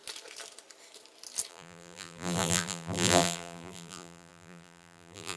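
Snap-off utility knife blade scraping and cutting through cooled hot glue on paper in short scratchy strokes, loudest about two and a half to three and a half seconds in.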